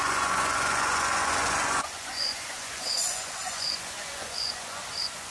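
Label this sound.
insect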